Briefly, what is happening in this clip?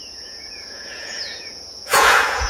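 Steady high-pitched insect drone with a few faint gliding calls.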